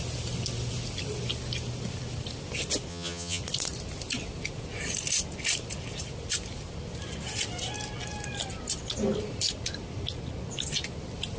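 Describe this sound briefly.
Close eating sounds: chewing and crunching with irregular sharp clicks, as rice, crab and pork are eaten by hand.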